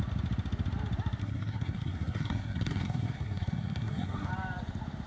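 Honda motorbike engine idling close by, a rapid even putter that eases off a little after about four seconds.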